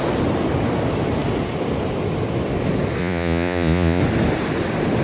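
Ocean surf breaking and washing in a steady rush, with wind on the microphone.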